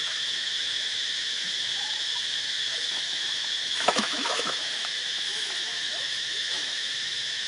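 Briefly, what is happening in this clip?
Steady, high-pitched insect chorus.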